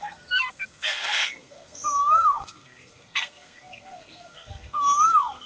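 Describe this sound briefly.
Birds calling.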